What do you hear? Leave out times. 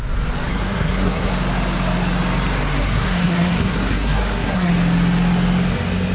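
Nissan Patrol 4x4 engine running at a steady low drone as the vehicle crawls off-road.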